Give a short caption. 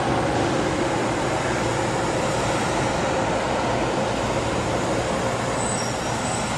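Police patrol cars driving past one after another at a slow, steady pace: a steady tyre and engine noise that swells and fades as each car goes by.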